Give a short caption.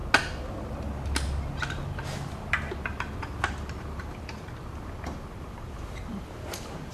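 Screwdriver pushing down on the spring latches of an HEI distributor cap to release them, making a scattered series of sharp clicks.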